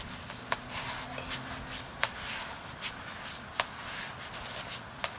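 An oval football slapping on a concrete path and being handled: four sharp knocks about a second and a half apart, over steady low background noise.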